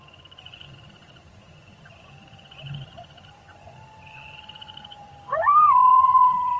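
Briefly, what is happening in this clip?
Coyote howls.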